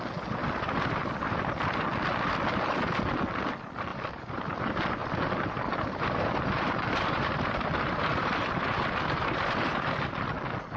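Passenger train running along the track, heard from an open coach window: steady wheel-and-rail running noise mixed with wind rushing over the microphone, dipping briefly about four seconds in.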